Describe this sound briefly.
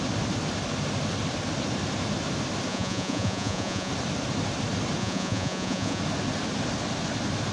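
Large waterfall pouring into its plunge pool: a steady, even rush of falling water.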